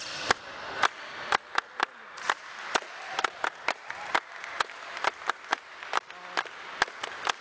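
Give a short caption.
Hand clapping during a stoppage in a basketball game.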